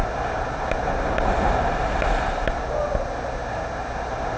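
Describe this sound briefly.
Sea water sloshing and lapping around a kayak inside a rock sea cave: a steady rush.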